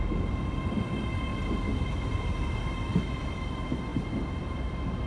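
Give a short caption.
LNER Class 801 Azuma electric train moving slowly along the platform, with a steady high-pitched whine.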